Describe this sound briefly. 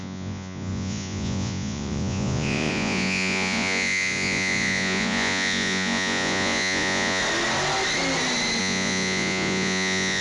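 Supercharged Holden SS Commodore V8 revving up and down in a burnout.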